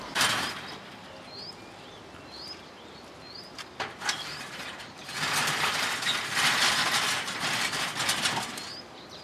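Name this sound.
bird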